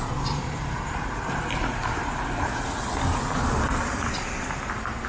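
City street traffic noise at an intersection: a steady rumble of passing cars, swelling briefly about four seconds in, with a few short high ticks over it.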